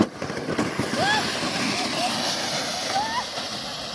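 A plastic steering sled pushing off and sliding over snow: a steady scraping hiss that slowly fades as it moves away. Short voice sounds break in over it a few times.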